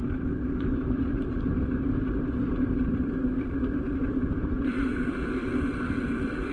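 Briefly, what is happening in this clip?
A small vehicle's engine running steadily at low speed as it drives along a rough concrete road, with road and wind noise underneath.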